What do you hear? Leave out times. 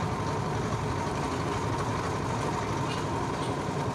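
Steady rattling rumble of a pedal trisikad, a bicycle with a sidecar, rolling over a concrete street: the frame and tyres clattering with the road.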